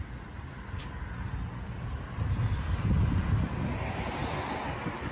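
A motor vehicle passing close by on the road: engine rumble and tyre noise swell to their loudest about two and a half seconds in, then ease off.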